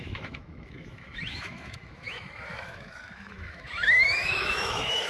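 RC monster truck's motor whining in short rising bursts of throttle, then a long, loud rise in pitch about four seconds in that holds high as the truck accelerates, over a low rumble.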